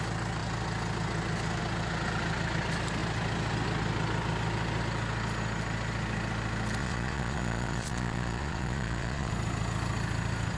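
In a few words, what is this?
tractor engine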